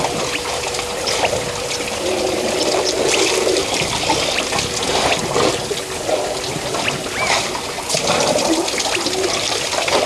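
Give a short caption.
African elephants drinking at a waterhole: irregular splashing and pouring of water as they draw it up their trunks and empty it into their mouths.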